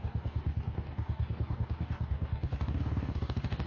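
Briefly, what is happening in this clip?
Vintage single-cylinder motorcycle engine running hard on the road, heard close up with its rapid firing beat.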